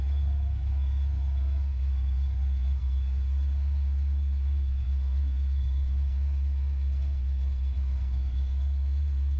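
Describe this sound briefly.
Ford 302 cu in (5.0 L) small-block V8 idling steadily, a deep even running sound with a faint steady high tone on top.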